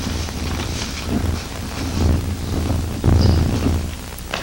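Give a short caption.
Low electrical hum on the table microphone line, swelling with soft rumbling bumps from handling at the dais.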